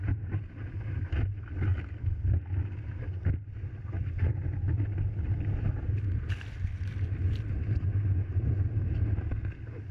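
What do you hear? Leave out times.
Rushing, splashing seawater around a surfboard-mounted action camera as it rides a breaking wave, with heavy wind rumble on the microphone.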